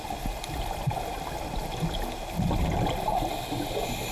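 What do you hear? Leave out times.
Muffled underwater noise picked up by a submerged camera, with a low rumble throughout.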